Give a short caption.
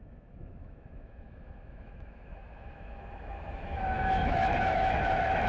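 Avanti West Coast express train approaching and running through at speed.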